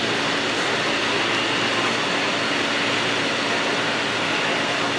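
Steady, unchanging din of a model railroad show hall with a couple of steady low hums, as an HO-scale model train runs on the layout.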